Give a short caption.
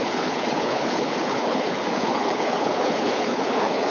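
InterCity 125 High Speed Train with Class 43 power cars passing at speed: a steady rush and rumble of wheels on rail.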